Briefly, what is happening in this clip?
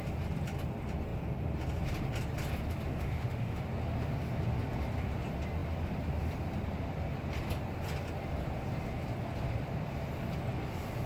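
Steady low engine and road rumble heard from inside a moving vehicle, with scattered faint ticks and rattles.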